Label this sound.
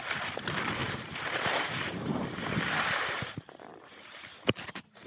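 skiing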